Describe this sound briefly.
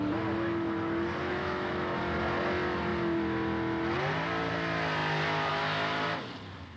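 Drag-race V8 engines at full noise: a 1971 Chevelle's engine held at high revs through a burnout.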